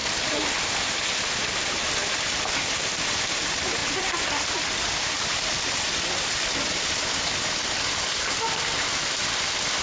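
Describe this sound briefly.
Small waterfall, a thin stream of water falling onto rocks, making a steady splashing hiss with scattered drips.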